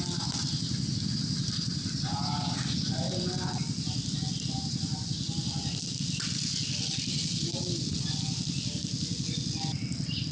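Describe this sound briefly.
Meat roasting on a bamboo spit over embers: a steady hiss and sizzle with scattered sharp crackles and pops.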